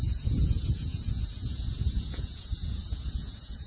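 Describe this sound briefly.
Steady high-pitched chorus of prairie insects singing in the grass, with gusty low wind rumble on the microphone.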